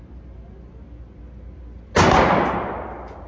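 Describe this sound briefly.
Handgun fired shot by shot in an indoor range lane.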